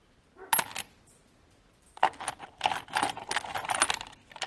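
Steel bolts and washers clinking and rattling against each other as a hand rummages through a compartment of a parts organizer box: a few clinks about a second in, then a longer run of clinking from about two seconds in until just before the end.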